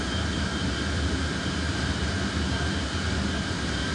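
C-17 transport aircraft's four turbofan jet engines running steadily, as heard inside the cargo hold: an even rushing noise over a low hum, with a faint steady high whine.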